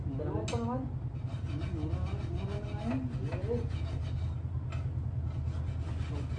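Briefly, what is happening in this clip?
A hand tool scraping and rasping against an aluminium engine crankcase in quick, steady strokes.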